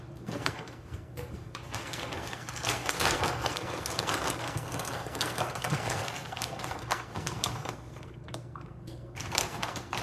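Plastic bag of shredded mozzarella crinkling and rustling in hand as it is opened and the cheese is shaken out, with many small irregular clicks, busiest through the middle stretch.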